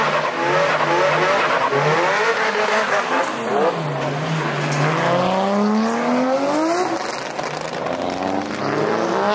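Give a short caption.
Drift cars' engines revving high and dropping again and again as the cars slide, with tyres squealing and skidding on the asphalt.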